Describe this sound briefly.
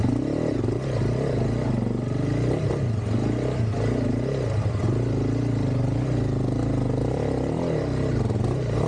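Honda CRF300 Rally's single-cylinder four-stroke engine running under load as the motorcycle is worked through deep mud, its pitch wavering with the throttle.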